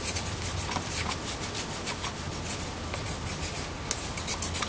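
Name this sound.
scraping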